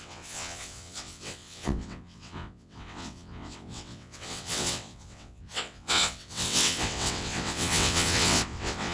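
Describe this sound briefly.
Takeaway bag and food wrappers crinkling and rustling as a fast-food meal is unpacked, with light knocks as items are set down on a table.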